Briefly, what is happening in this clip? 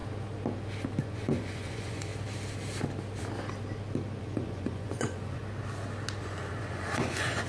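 A knife cutting into a homemade chocolate-coated keto Twix bar, cracking the chocolate shell and the crumbly biscuit inside: scattered small clicks and taps.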